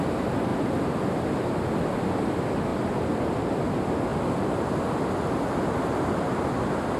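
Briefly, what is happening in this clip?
Ocean surf breaking and washing on a wide sandy beach: a steady, even roar of waves with no separate events.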